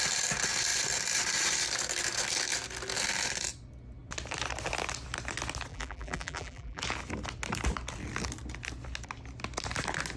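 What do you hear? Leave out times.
Candy-coated chocolates rattling out of a cardboard tube onto a ceramic platter.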